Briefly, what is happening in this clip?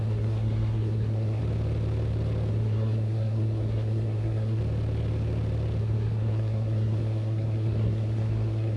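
Single-engine light aircraft's piston engine and propeller running steadily, heard inside the cockpit as a loud, even drone with a strong low hum.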